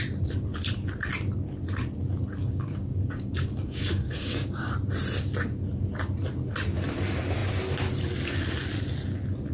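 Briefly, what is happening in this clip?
Close-up chewing of soft steamed momo dumplings, with frequent wet mouth clicks and smacks, over a steady low hum.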